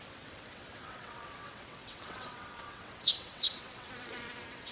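High-pitched insect chirping in an even pulse of about five chirps a second, with a brief break early on. About halfway through, two short, sharp descending calls stand out as the loudest sounds.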